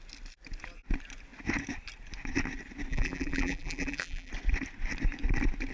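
Hurried footsteps crunching and swishing through dry grass, with irregular knocks and rustling that grow louder, then cut off suddenly near the end.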